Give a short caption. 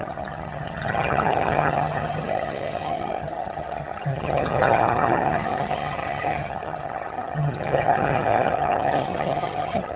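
Scuba divers breathing underwater through their regulators.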